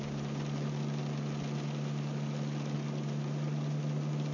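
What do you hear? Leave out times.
Steady hum and fan noise inside a Tesla during a high-power Supercharger charge: the car's thermal-management system running as the battery heats up under charge. Two steady low tones sit under an even rush of air.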